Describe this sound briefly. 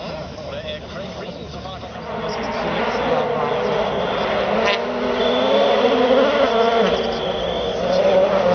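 A 2017 World Rally Car's turbocharged 1.6-litre four-cylinder engine revving hard past the spectators, its pitch climbing and dropping again and again as the driver accelerates and lifts.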